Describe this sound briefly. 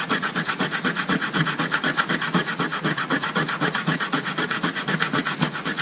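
Fast back-and-forth rubbing on the brass end tip of an old boxwood-and-brass folding rule, cleaning it by hand.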